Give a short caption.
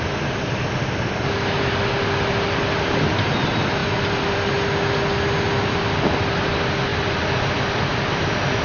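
Airbus A319 flight-deck noise in flight on approach: a steady rush of airflow and engine and air-conditioning noise, with a faint steady hum running through most of it.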